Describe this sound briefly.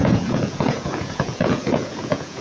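Aerial fireworks bursting: a short lull.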